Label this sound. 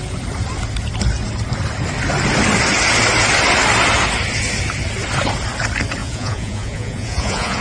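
boat engine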